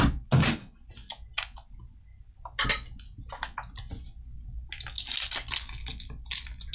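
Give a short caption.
Trading cards and their plastic packaging being handled: scattered clicks and taps, with spells of crinkling, tearing rustle.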